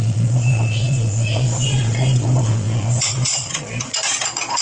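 A steady low hum that stops about three and a half seconds in, followed near the end by a quick run of clinks and taps of cookware being handled at the stove.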